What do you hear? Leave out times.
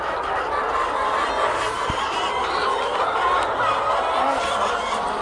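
Many caged laying hens clucking together in a steady chorus of overlapping calls.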